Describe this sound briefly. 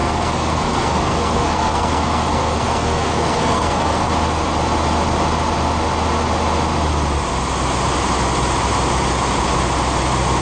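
Ikarus C42 microlight's engine and propeller droning steadily in cruise, with wind rushing over an exposed wing-mounted camera.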